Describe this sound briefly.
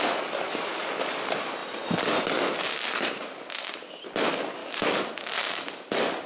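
Aerial fireworks bursting overhead: dozens of sharp bangs in quick, uneven succession, each trailing off in a crackle.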